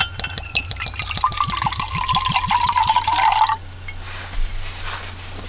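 Liquor glugging out of a glass bottle into an enamel mug: a steady pour with a rapid run of glugs. It stops about four seconds in.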